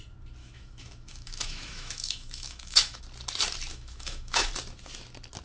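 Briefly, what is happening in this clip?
Hockey card pack wrappers torn open and crinkled, and the cards inside thumbed through and set down, with sharp clicks.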